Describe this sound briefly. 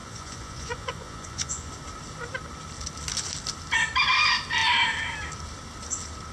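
Bantam chickens cluck softly and peck at a hanging ear of corn, with scattered light taps.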